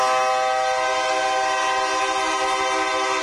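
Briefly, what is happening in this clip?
EMD GP60M diesel locomotive sounding its multi-note air horn in repeated blasts as it approaches.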